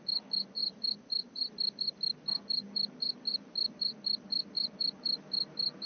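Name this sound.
cricket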